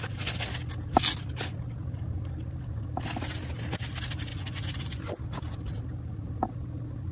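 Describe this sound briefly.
Cloth rubbing over small brass screwdriver shafts in two spells of wiping.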